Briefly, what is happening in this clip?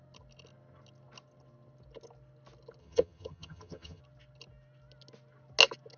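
Scattered small clicks, taps and scrapes of a screwdriver and wires being worked into the screw terminals of an L298N H-bridge board on a metal robot chassis, with two sharper clicks.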